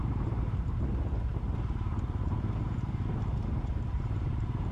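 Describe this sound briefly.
Single-cylinder adventure motorcycle running steadily under way, with a heavy low wind rumble on the microphone.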